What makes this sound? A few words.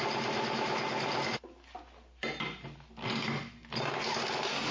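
engine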